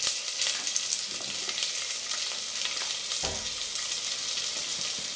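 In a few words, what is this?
frying food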